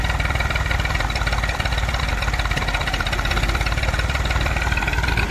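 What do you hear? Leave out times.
Farm tractor's diesel engine working under load, hauling a trolley loaded with soil.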